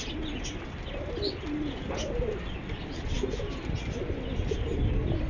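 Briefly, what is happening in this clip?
A flock of domestic pigeons cooing again and again.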